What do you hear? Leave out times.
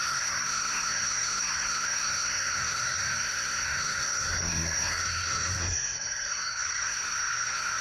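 An RC collective-pitch helicopter's motor and belt drive whining steadily, heard through an onboard keychain camera.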